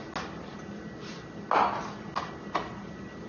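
Chef's knife mincing fresh sage leaves on a cutting board: a run of short, uneven chopping knocks, with one louder knock a little past halfway.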